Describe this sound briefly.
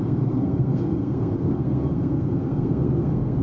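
Steady cabin noise inside a Boeing 747SP in flight: an even, low drone of the jet engines and air rushing past the fuselage.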